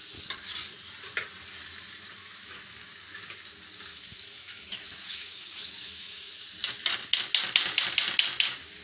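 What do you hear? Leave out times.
Raw chicken frying in thick masala paste in a frying pan, sizzling steadily while a spatula stirs and scrapes the pan.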